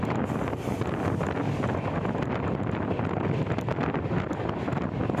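Wind buffeting the microphone held out of a moving passenger train, over the steady running noise of the coaches on the track.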